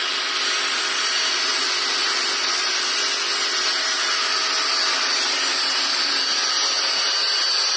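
Makita HW102 electric pressure washer running steadily, its universal motor and pump whining under the hiss of the high-pressure water jet spraying against a car's bodywork.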